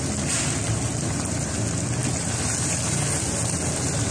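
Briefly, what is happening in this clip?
Chicken in a yogurt-based curry masala sizzling steadily in oil in a nonstick wok, its cooking water dried off so the gravy is frying.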